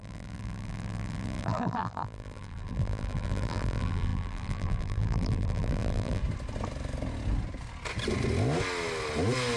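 Enduro dirt bike engine, ticking over slowly at first, then blipped up about one and a half seconds in and run under throttle, with the revs climbing and dropping several times near the end.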